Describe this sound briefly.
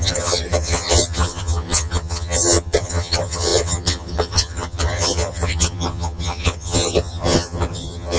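Close-miked chewing and biting of food, with many sharp crunches and wet mouth smacks.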